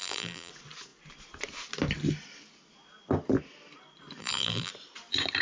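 A quiet stretch with a few short, muffled bits of voice. About four seconds in comes one sharp, light clink, like china or glass on the table.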